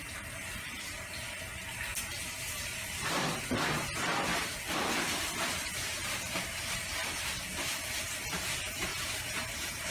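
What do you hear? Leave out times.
Tap water running into a bathroom sink during handwashing.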